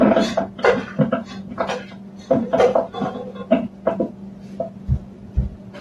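Spoon scraping and knocking against a cooking pot as food is stirred: an irregular run of short clinks and scrapes, then two dull thumps near the end, over a steady low hum.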